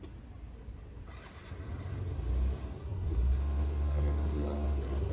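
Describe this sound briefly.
A motor scooter's engine running close by on the street.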